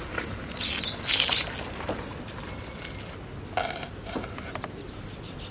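Kitchen knife slicing a red onion, with a few scattered taps and scrapes on a wooden chopping board. Birds chirp in the background.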